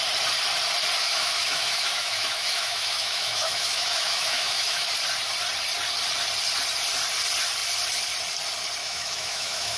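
Garlic paste frying in hot oil with browned onions in a steel kadhai. It sizzles as its moisture boils off, surging as the paste drops in and then holding steady.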